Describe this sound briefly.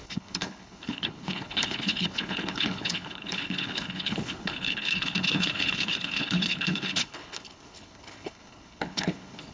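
A screwdriver backing two screws out of a laser printer's plastic cover, one after the other.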